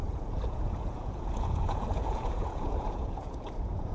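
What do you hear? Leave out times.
Wind on the microphone and small waves washing against the jetty's rocks, a steady rush with no breaks.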